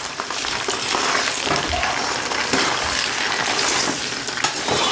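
Metal tongs tossing fettuccine in a large stainless steel pot: wet pasta being lifted and turned over a steady sizzle, with repeated clinks and scrapes of the tongs against the pot.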